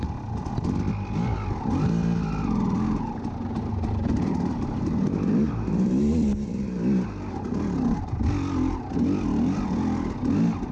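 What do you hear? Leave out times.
Motor engines revving up and down over and over.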